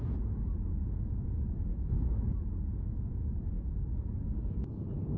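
Steady low rumble of a vehicle in motion, with a single faint click near the end.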